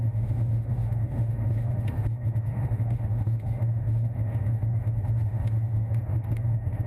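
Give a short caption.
Steady, loud low rumble of wind and road vibration picked up through a handlebar-mounted GoPro Hero 2's housing as a bicycle rolls along a wet paved path, with a few faint ticks of raindrops hitting the housing.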